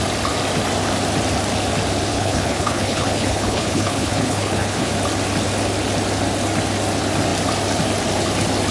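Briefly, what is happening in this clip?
Caldera Capitolo hot tub with its jets and waterfall running: water churning and bubbling over a steady low hum from the jet pump.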